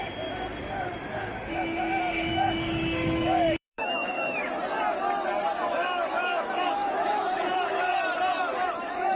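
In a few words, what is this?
car horn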